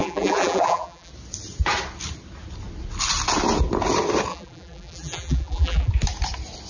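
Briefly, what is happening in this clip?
Slime-handling sounds: separate crackly clicks and rustles as plastic toy containers are handled and squeezed.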